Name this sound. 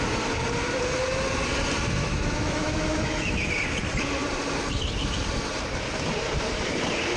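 go-kart engine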